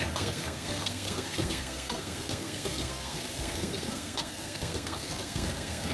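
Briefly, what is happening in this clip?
Shrimp stir-frying in oil in a wok.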